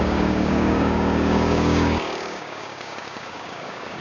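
Go-kart engine running loudly close by, then dropping off sharply about two seconds in to a quieter, fainter running sound.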